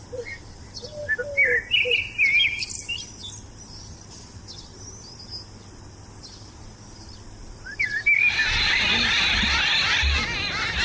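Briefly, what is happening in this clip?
Birds chirping and calling.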